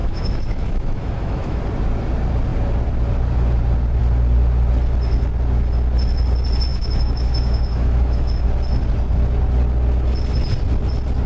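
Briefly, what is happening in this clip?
Solaris Urbino 12 IV city bus driving.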